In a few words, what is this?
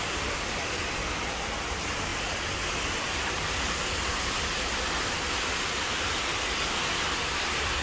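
rain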